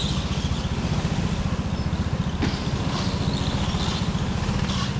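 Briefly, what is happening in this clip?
Rental go-kart engine running steadily under load, heard from on board the kart.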